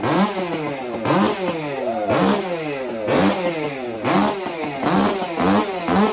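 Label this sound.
chainsaw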